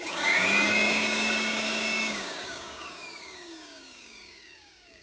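Total 400 W electric aspirator blower switched on: its motor and fan spin up at once and run steadily for about two seconds with a whine. It is then switched off, and the whine falls in pitch and fades as the fan coasts down.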